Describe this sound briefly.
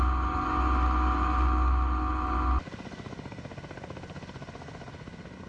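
Ka-52 Alligator attack helicopter heard from on board: a loud, steady turbine and gearbox whine over a heavy low rumble.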